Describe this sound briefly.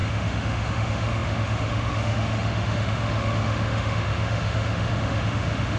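Farm tractor's diesel engine running at a steady speed, a loud, even drone with no change in pitch.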